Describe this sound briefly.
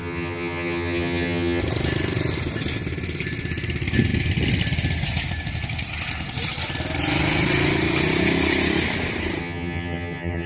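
EMD SD70ACe diesel locomotive's 16-cylinder two-stroke engine running with a steady rumble as it draws closer.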